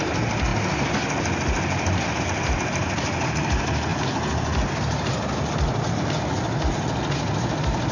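Combine harvester running steadily at close range as it cuts standing wheat, with a low thump recurring about once a second.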